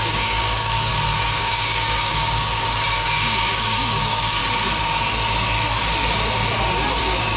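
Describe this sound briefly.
Electric sheep-shearing handpiece, driven from an overhead shearing plant, running steadily as it cuts through a sheep's fleece: a constant mechanical whine over a loud high hiss.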